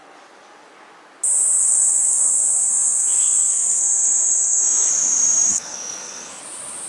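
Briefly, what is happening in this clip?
Cicadas singing.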